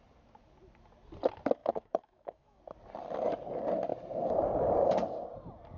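Skateboard on tarmac: a quick cluster of sharp clacks of the deck and wheels hitting the ground about one and a half seconds in, then the wheels rolling with a steady rumble that grows louder, with one more knock near the end.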